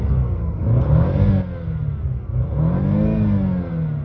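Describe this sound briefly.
BMW car engine revved while stationary in Park.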